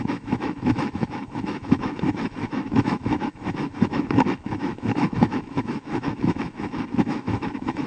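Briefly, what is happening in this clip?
Steady wind and handling rumble on an action camera's built-in microphone carried by a jogging runner, a low noise that flickers rapidly in loudness.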